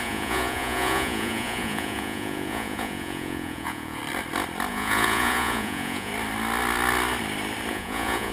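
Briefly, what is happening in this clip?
ATV engine running hard at racing pace, its revs climbing and dropping again and again as the rider accelerates, shifts and backs off through the trail, with the machine rattling and clattering over ruts and bumps.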